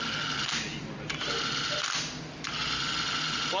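Cordless power driver spinning nuts down the main-cap studs of an aluminum LS3 block, three runs of steady motor whine, each ending in a short loud rattle as the nut seats.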